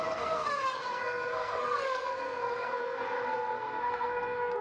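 Several Formula 1 cars' high-revving V8 engines screaming past one after another, each engine note falling in pitch as it goes by, over a steady background haze.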